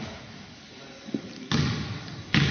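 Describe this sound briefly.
Basketball bouncing on a gym floor, three main bounces at uneven spacing, each with a short echo from the hall.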